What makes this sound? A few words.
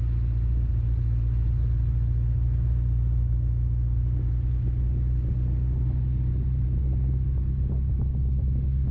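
car engine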